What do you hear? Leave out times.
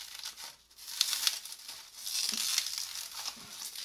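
Plastic bubble wrap crinkling and rustling in several bursts as it is pulled and peeled off a glass bottle by hand, with a few sharp crackles.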